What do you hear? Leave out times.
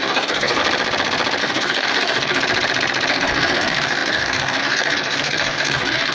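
1969 Wilesco D-5 miniature steam engine running steadily, with a rapid, even chuffing clatter from its cylinder and flywheel.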